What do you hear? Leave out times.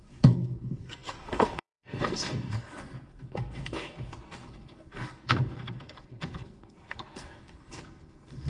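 Irregular knocks and clunks from parts and hand tools being handled during suspension work on a car on a lift.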